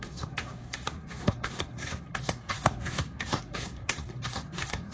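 A tarot deck being shuffled by hand, cards pulled off the deck from hand to hand, making a quick, even run of light card clicks about four or five a second.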